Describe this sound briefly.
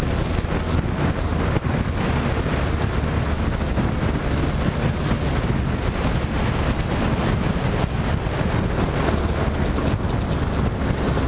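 Motorcycle engine running on the move, under heavy wind rush on the bike-mounted microphone.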